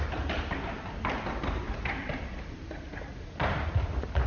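Footsteps of trainers on concrete stairs, a quick run of light taps, turning into louder, heavier running steps on the hard floor near the end.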